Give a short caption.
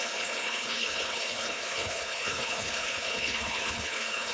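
Electric mixer running steadily at one speed, its beaters whipping cake batter in a bowl, with a constant motor hum under the whirring of the beaters.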